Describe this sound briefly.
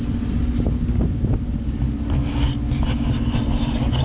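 A docked sportfishing boat's engine idling: a steady low rumble with a constant hum, with scattered knocks and footsteps on deck and dock.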